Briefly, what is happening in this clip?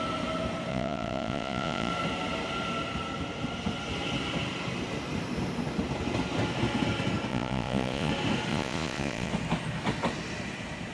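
Puyuma Express tilting electric multiple unit (TEMU2000) pulling out and gathering speed.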